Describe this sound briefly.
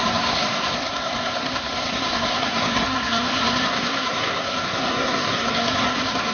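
Fowell steam traction engine running with its flywheel turning: a steady mechanical hum and clatter.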